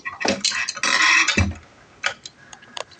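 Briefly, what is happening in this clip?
Small plastic and metal parts of a toy steam engine being handled with a screwdriver on a hard tabletop.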